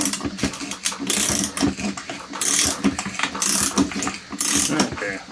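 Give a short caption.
Ratchet wrench clicking through repeated back-and-forth strokes as a fastener on a chainsaw's crankcase is turned.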